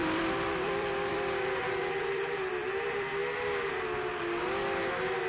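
QAV210 FPV quadcopter's brushless motors and propellers whining steadily in flight, a few close pitches drifting up and down together with throttle, picked up by the Mobius camera mounted on the quad.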